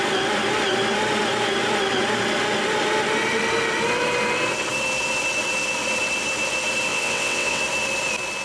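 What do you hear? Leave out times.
Baratza Sette 270 coffee grinder grinding espresso beans into a portafilter.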